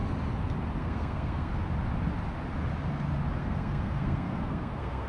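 Steady traffic noise from a busy main road: a continuous rush of passing cars with a low engine hum.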